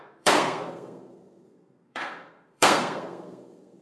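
Claw hammer striking the oversized replacement hinge pin down into a vintage VW Beetle's door hinge, metal on metal. There are four clangs in two pairs, each pair a lighter tap followed by a hard blow, and every blow rings on for a second or more.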